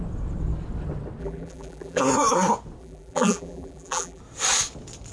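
A man coughing: one longer cough about one and a half seconds in, followed by three shorter coughs.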